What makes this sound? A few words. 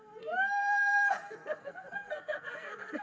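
voice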